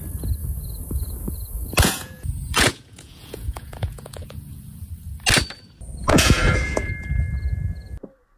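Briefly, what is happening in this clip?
Shots from an AEA Harpoon .45 PCP air pistol and metallic clangs of the slugs striking stainless steel trays.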